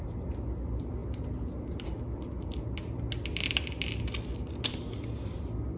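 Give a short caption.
Thin clear plastic candy mold tray being flexed and handled as set jelly candy pieces are pried out with small plastic tweezers.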